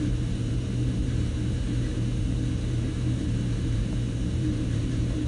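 Industrial overlock (serger) machine running with a steady low hum.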